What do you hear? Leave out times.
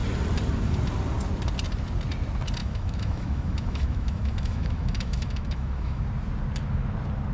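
City street ambience: motor traffic running steadily with a low rumble, with small scattered clicks and taps over it.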